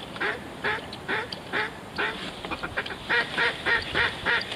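A steady series of duck quacks, about two a second, quickening to about three a second and growing louder about three seconds in.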